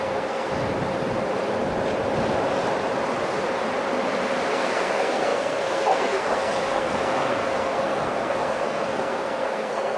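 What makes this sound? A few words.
surf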